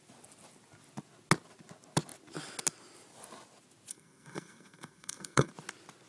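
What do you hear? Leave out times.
Fingers picking and peeling at the plastic wrap and seal strip on a Blu-ray case: irregular sharp clicks and crinkles with short scraping tears.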